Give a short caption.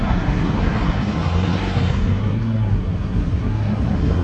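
City street traffic: cars and vans driving past.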